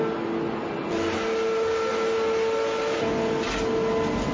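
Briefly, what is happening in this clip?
Hydraulic steel forging press running with a steady machine hum.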